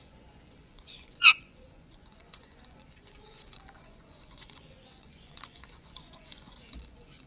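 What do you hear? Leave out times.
Rose-ringed (Indian ringneck) parakeet making a few short, sharp sounds.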